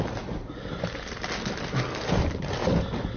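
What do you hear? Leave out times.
Knocks and clunks as the door kit's parts and box are handled and set down.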